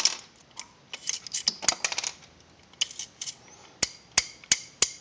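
Heritage Rough Rider .22 single-action revolver at half cock: sharp metallic clicks as the cylinder is turned chamber by chamber and the ejector rod pushes out the spent shells. There are quick clusters of clicks early on and again about a second in, then single clicks about three a second near the end.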